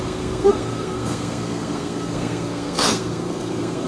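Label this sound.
chopsticks; nose blow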